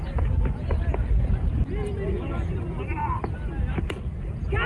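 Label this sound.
cricket bat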